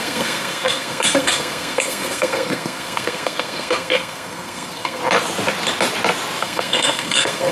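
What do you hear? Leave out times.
Irregular light clicks, knocks and scuffs as a dust mop is pushed across a hardwood floor with a pug puppy clambering and scrabbling on the mop head, over a faint steady hiss.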